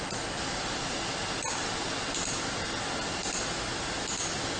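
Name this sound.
computer mouse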